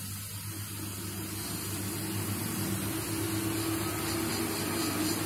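Hot-air SMD rework station blowing onto a phone motherboard chip: a steady airy hiss with a low hum that slowly grows louder, as the WCD9326 audio codec IC is heated to be desoldered.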